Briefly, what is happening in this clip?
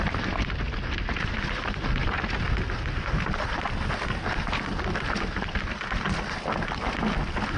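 Mountain bike riding down a rough, rocky trail: tyres crunching over stones, with frequent irregular knocks and rattles from the bike. A steady low rumble of wind on the action camera's microphone runs under it.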